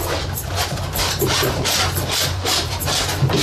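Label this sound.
palette knife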